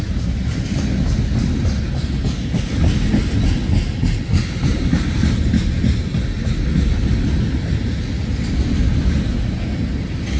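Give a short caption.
Freight train of tank cars rolling past: a steady low rumble with the wheels clicking over rail joints.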